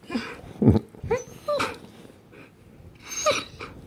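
Entlebucher mountain dog "talking": a string of about five short, drawn-out vocal sounds whose pitch slides up and down, the last one about three and a half seconds in.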